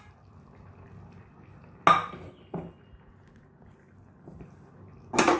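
A metal pan being set on a gas stove, clanking against the burner grate: two sharp, ringing metal clanks about three seconds apart, with a smaller knock just after the first.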